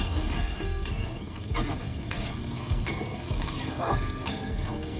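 A metal spatula scraping and knocking against a kadhai (wok) as a dry mix of roasted makhana, peanuts and sev is tossed and stirred, with the mix rattling. The sharp scrapes come irregularly, about one every half second.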